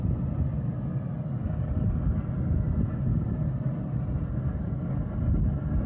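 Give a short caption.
Wind buffeting the microphone, an uneven low rumble that comes and goes in gusts, over a faint steady hum.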